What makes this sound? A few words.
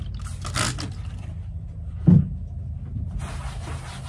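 cloth wiping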